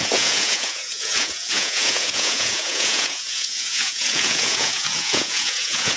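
Irregular crunching and rustling of footsteps pushing through grass and brush, over a steady high hiss.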